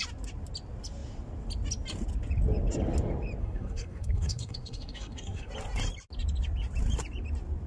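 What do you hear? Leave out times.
Zebra finches chirping and calling in quick runs of short high notes, with a few falling calls, over a low steady background hum.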